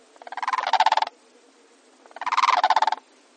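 A croaking animal call, a rapid rattle of pulses lasting just under a second, heard twice about two seconds apart.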